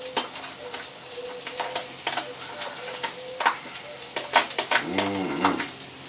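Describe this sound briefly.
Sliced onions sizzling in oil on a hot flat-top griddle, a steady frying hiss dotted with sharp clicks of metal tongs tapping the steel.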